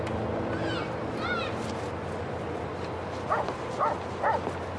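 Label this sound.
dog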